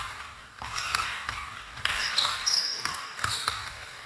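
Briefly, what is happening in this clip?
A basketball bouncing on a hardwood court, with irregular thuds and short high sneaker squeaks, echoing in a large gym.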